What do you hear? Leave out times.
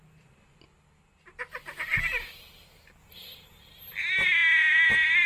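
Domestic cat in labour yowling.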